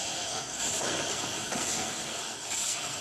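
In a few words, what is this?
bowling ball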